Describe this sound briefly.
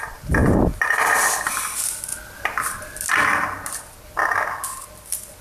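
A pomegranate being pulled apart by hand: the rind creaking and tearing, and loose seeds dropping onto a plate with small clicks, in short irregular bursts.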